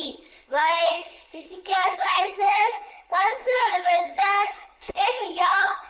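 A boy's voice speaking in short, emphatic phrases with brief pauses between them.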